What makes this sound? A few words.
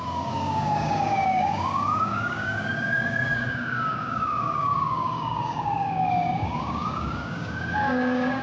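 siren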